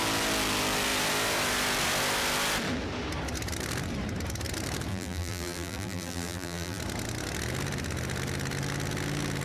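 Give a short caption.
Supercharged engine of a two-wheel-drive pulling truck at full throttle, pulling a weight-transfer sled, its pitch wavering and climbing as it runs.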